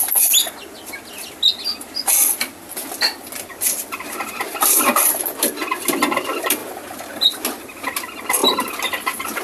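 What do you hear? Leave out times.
Miniature hens scratching and rustling in the nest bedding.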